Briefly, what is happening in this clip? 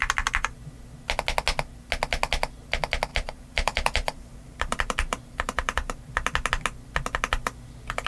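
Typing on a Yunzii AL66 aluminium mechanical keyboard with Outemu Milk linear switches and Cherry-profile PBT keycaps.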